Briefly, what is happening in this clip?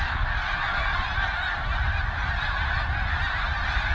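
A huge flock of snow geese calling all at once, a dense, steady wall of honking.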